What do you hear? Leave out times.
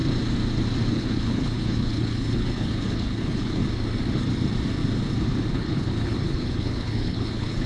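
Honda CL500's parallel-twin engine running while the bike is ridden.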